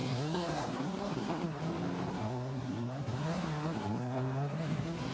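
Several autocross race cars' engines revving hard as a pack accelerates through a loose-surface corner, their pitch climbing and dropping again and again with the gear changes.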